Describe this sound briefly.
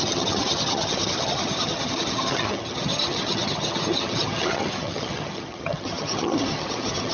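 Graphite pencil scratching on paper in many quick repeated strokes, shading in a drawn tree trunk. Faint.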